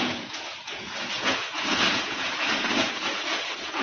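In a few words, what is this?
plastic bag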